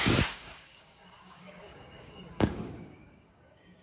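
Firework rockets going off: a loud hissing burst of about half a second at the start, then a single sharp bang about two and a half seconds later.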